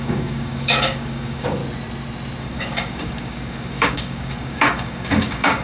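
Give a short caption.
Kitchen knife chopping tomatoes on a round wooden chopping board.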